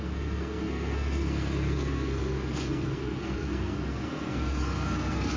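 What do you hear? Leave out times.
A motor vehicle's engine running steadily nearby, growing gradually louder, with a few light clicks over it.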